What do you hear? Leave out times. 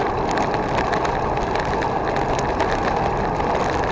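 Steady rush of wind and road noise on a moving bicycle, picked up by a bike-mounted camera's microphone, with the hiss of tyres on a wet road.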